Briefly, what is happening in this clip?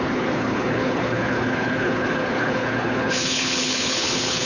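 Korail commuter electric train standing at the platform with a steady hum.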